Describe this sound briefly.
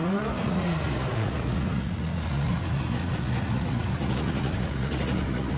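Pro drift car's engine just fired up.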